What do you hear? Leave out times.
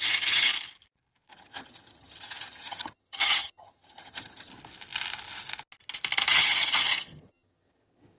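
Hard wax beads rattling and clattering as a metal scoop digs into a drawer of them and pours them into a metal wax-warmer pot. The sound comes in a run of separate bursts with short pauses between.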